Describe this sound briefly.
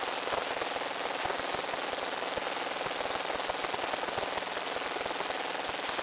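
Small engine driving a rebar bending machine, running steadily at speed with a dense, rapid rattle.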